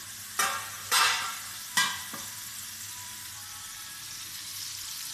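Stainless steel lid clanking against a frying pan three times, each knock ringing briefly, the second the loudest, over a steady sizzle of chicken frying in the pan.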